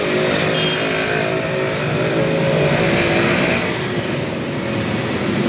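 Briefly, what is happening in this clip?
Steady street traffic with vehicle engines passing.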